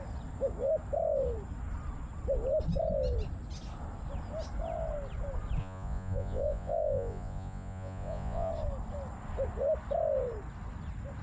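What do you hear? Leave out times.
Spotted doves cooing.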